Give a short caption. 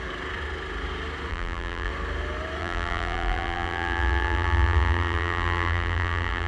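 Go-kart engine heard from the driver's seat.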